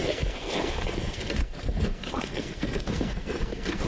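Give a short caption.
A hooked fish thrashing and being hauled out of the water through wet grass.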